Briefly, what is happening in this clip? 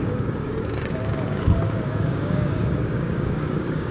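Honda Vario 125 scooter being ridden, its small single-cylinder engine and the road noise making a steady rumble.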